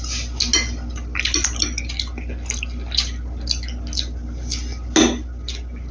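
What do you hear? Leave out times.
Metal spoon clinking and scraping against a ceramic soup bowl while someone eats soup. The clinks are scattered.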